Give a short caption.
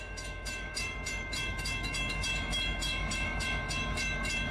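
CSX EMD SD70M diesel locomotive sounding its horn for a grade crossing: two long blasts.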